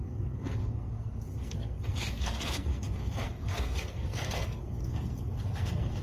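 Crumpled paper balls crinkling and rustling as a dog noses them out of the cups of a metal muffin tin to get at hidden treats, in a handful of short crackly bursts, thickest between about one and a half and four and a half seconds in.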